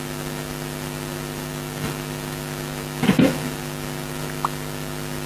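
Steady low electrical mains hum from the studio's sound equipment, with a few faint ticks and one short, louder noise about three seconds in.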